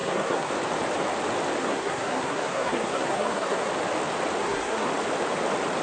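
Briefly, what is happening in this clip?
Forest river flowing: a steady, even rush of water.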